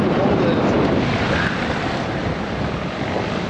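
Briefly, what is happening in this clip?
Loud wind buffeting the microphone of a moving vehicle.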